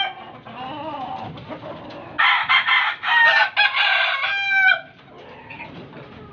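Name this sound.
rooster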